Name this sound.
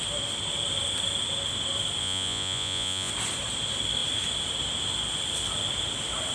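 cricket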